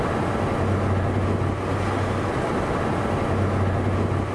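Steady car noise heard from inside the vehicle: a low, even engine hum under a constant rush of noise.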